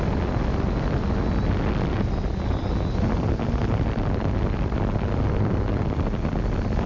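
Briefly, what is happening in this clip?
3DR Solo quadcopter's electric motors and propellers buzzing steadily, with wind noise on the microphone.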